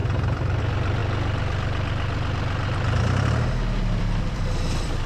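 Tractor engine running steadily with a low, even note that shifts a little past halfway through.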